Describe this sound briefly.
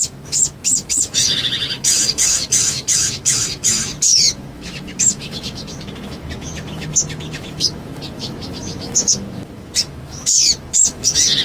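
A male olive-backed sunbird (sogon) singing in long, rapid bursts of high, thin chirps and trills, with short pauses between the bursts.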